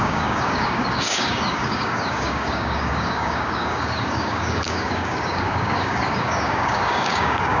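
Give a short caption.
Cats biting fresh cat grass.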